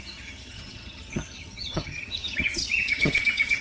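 Outdoor ambience with birds chirping; from about two and a half seconds in, one bird gives a rapid, even trill of short high notes. In the second half, footsteps thud close by on grass about every half second.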